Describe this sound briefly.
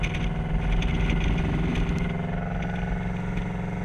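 2006 Yamaha Royal Star's V4 engine running steadily at cruising speed, with wind rushing over the microphone.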